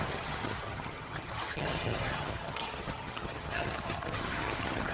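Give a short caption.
Ice hockey play on an indoor rink: skate blades scraping and carving the ice, with scattered stick and puck clacks.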